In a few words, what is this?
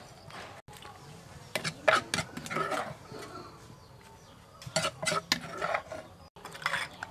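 rooster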